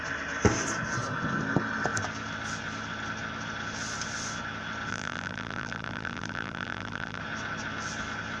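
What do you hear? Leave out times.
Ig-Max 1607 500W computer power supply running: a steady hum with a constant high whine.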